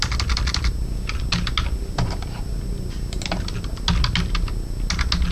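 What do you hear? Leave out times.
Computer keyboard typing: short, irregular bursts of keystrokes with brief pauses between them.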